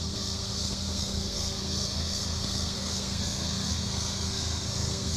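Insects chirping in a steady pulsing chorus, about three pulses a second, over the low steady hum of an idling Toyota Corolla.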